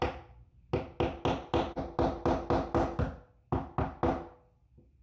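A plastic-faced hammer tapping the extractor retaining pin into a Desert Eagle bolt: a run of sharp taps, about four a second, in three groups, each with a brief metallic ring. Two faint taps follow near the end.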